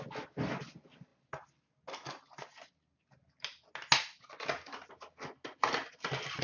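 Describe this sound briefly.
Cardboard and plastic packaging of a hockey card box being handled and unpacked by hand.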